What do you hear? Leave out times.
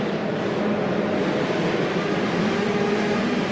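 Several 85cc motocross bikes racing together, their engines revving up and down in pitch as the riders throttle through jumps and turns.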